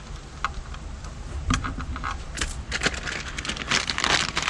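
A few separate light clicks from cutters and wiring being handled, then clear plastic packaging crinkling in the hands from about halfway in.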